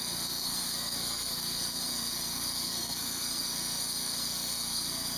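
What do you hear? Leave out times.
Portable band sawmill running: a small engine drives the band blade.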